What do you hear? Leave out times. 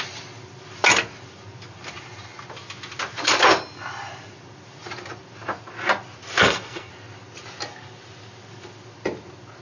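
Metal parts clinking and knocking as they are picked up and set down, with a few stretches of scraping or shuffling in between.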